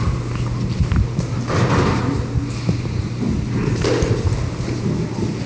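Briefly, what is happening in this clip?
Footsteps and shuffling as several people walk across a carpeted stage, with a few light knocks, over a steady low hum.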